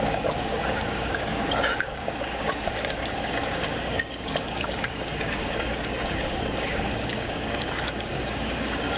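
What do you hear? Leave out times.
Chili ingredients cooking in a pot on a gas stove: a steady wet sizzling hiss, with a spoon stirring and scraping through diced tomatoes and beans.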